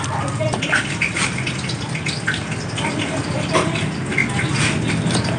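Water splashing and dripping in irregular bursts, over a steady low hum.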